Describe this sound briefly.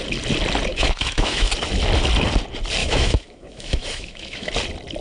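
Ocean surf breaking over a GoPro in its waterproof housing: churning, sloshing water and splashes against the camera, with many sharp knocks.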